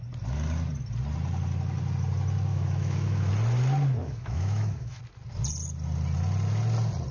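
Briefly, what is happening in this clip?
Carbureted 350 small-block Chevy V8 in a homemade rock-bouncer buggy, revving up and down under load as it crawls over snow and logs.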